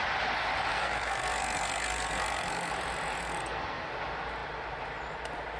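Mat '64 electric train moving away from the level crossing, its rumble and rail noise fading steadily; about halfway through a high hiss cuts off suddenly.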